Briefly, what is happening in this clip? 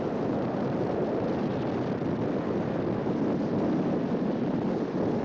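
Loud, steady rushing noise of wind buffeting the camcorder's microphone.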